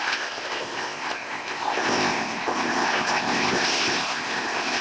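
River water splashing and churning as an Asian elephant rolls and thrashes in the shallows. It is heaviest in the middle, with one sharp splash about three seconds in.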